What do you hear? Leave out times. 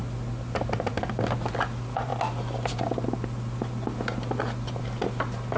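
Plastic case of a Fluke 77 multimeter being handled and snapped back together: irregular sharp clicks and knocks of plastic on plastic.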